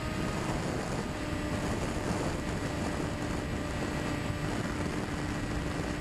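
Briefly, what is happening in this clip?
Electric motor and propeller of a Quanum Observer FPV model plane running steadily in flight, heard from onboard with wind rushing over the microphone.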